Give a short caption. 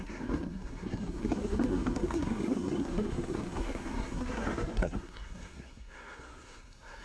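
Knolly mountain bike rolling fast over forest singletrack: tyre noise and drivetrain rattle, growing into a louder clatter over a long wooden plank boardwalk.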